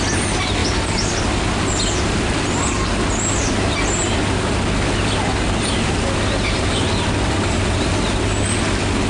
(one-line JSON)
{"title": "Jardin des Plantes, Paris, France - Volière, Zoo du Jardin des Plantes", "date": "2014-08-18 13:30:00", "description": "Ménagerie, le Zoo du Jardin des Plantes", "latitude": "48.84", "longitude": "2.36", "altitude": "35", "timezone": "Europe/Paris"}